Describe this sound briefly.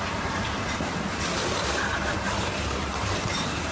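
Cats playing in a cardboard box: several sharp knocks of paws and bodies against the cardboard over a steady background hiss.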